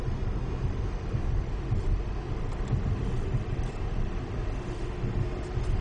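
Steady low road and tyre rumble inside a Tesla Model S cabin on a wet highway as the car gathers speed.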